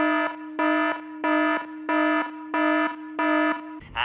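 Smartphone emergency alert tone for an extreme alert, a National Weather Service tornado warning: six loud pitched beeps in a steady rhythm, about one and a half a second.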